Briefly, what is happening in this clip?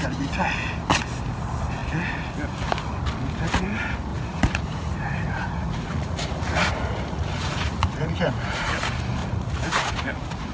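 Boxing gloves hitting an Everlast strike shield held against the body.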